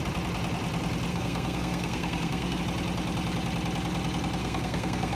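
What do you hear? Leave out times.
Boat engine running steadily, a loud, even drone with a strong low hum.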